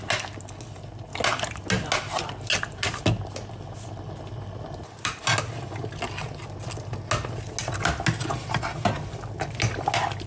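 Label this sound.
spoon stirring pot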